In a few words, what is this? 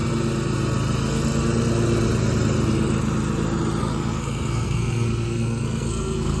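lawn mower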